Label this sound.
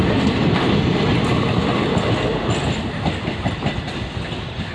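train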